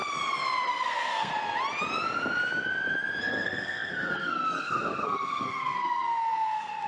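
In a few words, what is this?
siren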